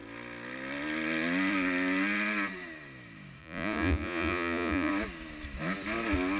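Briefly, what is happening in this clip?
A 2014 Kawasaki KX250F's single-cylinder four-stroke engine is revved up and let fall off again and again as the bike accelerates, shifts and backs off around a dirt motocross track.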